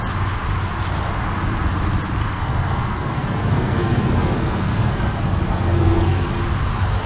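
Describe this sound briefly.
Steady low rumble of road traffic passing over a concrete bridge overhead.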